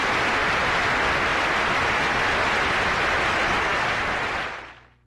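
Audience applause, a steady dense clapping that fades out about four and a half seconds in.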